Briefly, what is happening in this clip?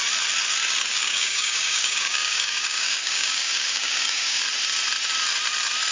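Die grinder with a burr cutting the aluminum in the port bowl of a Chevy LT-1 cylinder head, running steadily under load. Its high whine wavers a little in pitch as the cutter bites.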